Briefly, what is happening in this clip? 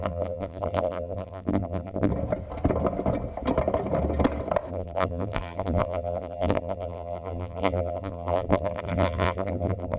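Underwater recording of a tiger shark biting and worrying a neoprene-wrapped, bait-filled perforated drum on a pole: many knocks, scrapes and rattles over a steady mechanical hum.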